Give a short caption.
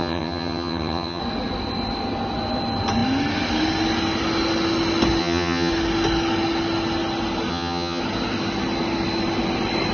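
PE corrugated pipe extrusion line running under test: steady machine noise with a constant high whine.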